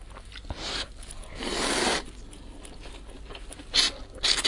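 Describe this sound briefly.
Close-miked eating of instant cup noodles.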